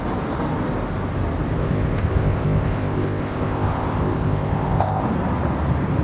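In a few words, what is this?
background noise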